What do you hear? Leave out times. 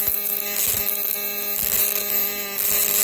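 MIG/MAG welding arc laying another pass of a multipass weld on steel: a steady buzzing hum with irregular crackles and pops throughout.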